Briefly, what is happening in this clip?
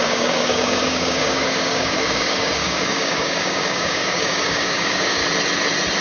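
A sharp click.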